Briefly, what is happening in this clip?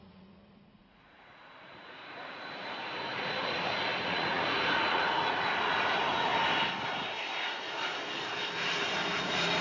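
Airbus CC-150 Polaris (A310) jet airliner on low final approach.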